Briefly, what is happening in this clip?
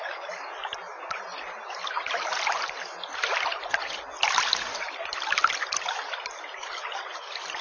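Running water of a stream.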